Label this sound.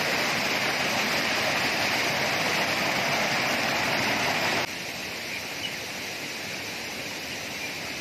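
river water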